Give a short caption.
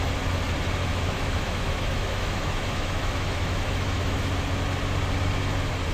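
Leyland Tiger bus's Cummins L10 straight-six diesel running steadily at cruising speed, heard from the driver's cab with road and wind noise.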